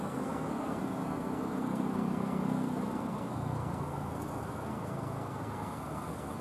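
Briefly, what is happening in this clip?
City road traffic: a steady wash of engines and tyres from passing vehicles.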